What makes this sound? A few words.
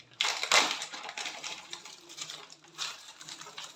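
plastic packaging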